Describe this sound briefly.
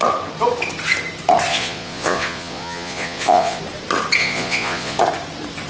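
Pickleball paddles striking a hard plastic pickleball back and forth in a rally.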